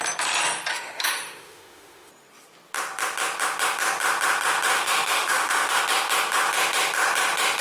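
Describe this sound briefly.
Metal spanner scraped rapidly back and forth across a smartphone's glass screen.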